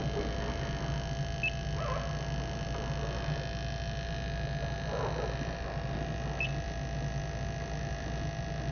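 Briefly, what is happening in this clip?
Steady hum and whine of the CO2 leak detector's small sampling pump drawing air through its wand.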